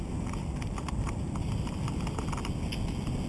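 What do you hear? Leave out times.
Wind buffeting the microphone and tyre rumble from a recumbent trike coasting down a concrete path, a steady low noise. A few sharp clicks are scattered through it as the wheels cross seams in the concrete.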